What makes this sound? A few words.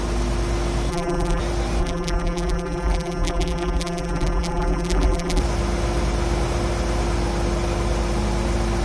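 crane engine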